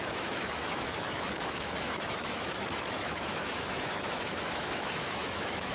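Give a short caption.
Steady loud rush of wind noise on the microphone in an ultralight aircraft's open cockpit in flight, mixed with the drone of its running engine and propeller.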